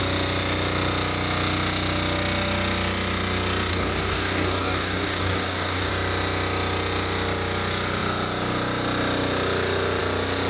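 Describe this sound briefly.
Engine of an IGNIX 16 portable fire-extinguishing and decontamination unit running steadily at a constant speed.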